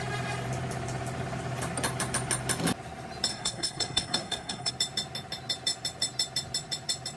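An engine running steadily, cutting off sharply about two and a half seconds in. Then a fast, even run of ringing ticks, about five a second, for about four seconds.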